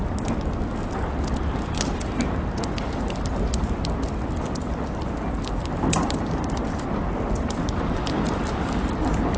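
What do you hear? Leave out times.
Rain: a steady low rumble and hiss with many scattered, irregular sharp ticks of drops.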